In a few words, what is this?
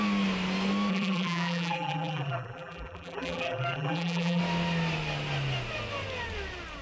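car engine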